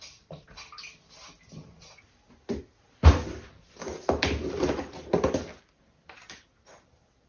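Kitchen work: soft clatter and handling, then a sharp knock about three seconds in, followed by a couple of seconds of splashing, running water.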